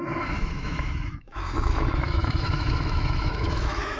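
Tiger growling and roaring, a rough low rumble that runs in two stretches with a short break about one and a half seconds in.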